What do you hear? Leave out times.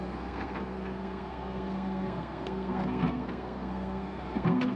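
John Deere 120 excavator's diesel engine running steadily under load as the bucket works the riprap slope.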